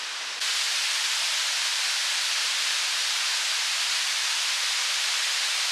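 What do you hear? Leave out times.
Steady rush of a waterfall.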